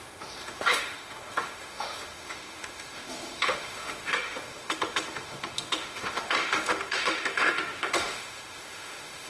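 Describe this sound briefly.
Metal clinks and knocks as bolts are worked out of the engine mounts and the steel subframe.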